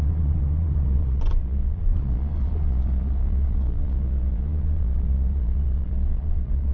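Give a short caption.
Semi-truck's diesel engine and road noise heard inside the cab while driving: a steady low drone.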